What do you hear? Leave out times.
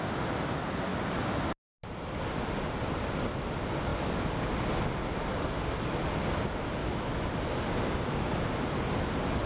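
River in flood pouring over a low dam and down rock falls: a loud, steady rushing of white water, the river swollen by snowmelt and heavy rain.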